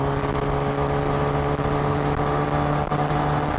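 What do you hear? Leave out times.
Kawasaki Ninja ZX-10R's inline-four engine under load, revs climbing slowly as the bike accelerates along the road.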